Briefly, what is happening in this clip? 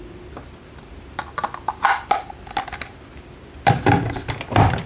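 Large plastic building blocks and marble-run track pieces being handled and pressed together: irregular clacks and snaps of hard plastic, coming in clusters with short pauses between.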